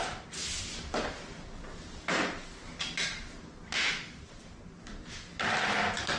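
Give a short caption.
Clatter and rustle of a cat flap being unpacked: plastic parts and packaging handled and set down on a tiled floor. It comes as irregular knocks and clicks, with a few longer rustles.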